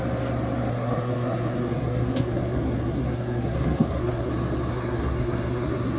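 Bestarc MIG145 MIG welder just switched on, its internal cooling fan starting up and then running with a steady whir and a held hum.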